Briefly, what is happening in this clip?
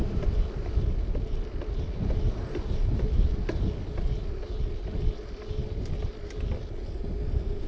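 Ride noise from a bicycle-mounted camera: wind buffeting the microphone and tyres rumbling on the road, with a steady hum and scattered sharp clicks and rattles from bumps.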